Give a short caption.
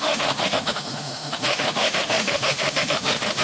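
Handheld torch flame hissing steadily with a fast flutter as it is passed over wet acrylic pour paint, heating the surface to pop the air bubbles.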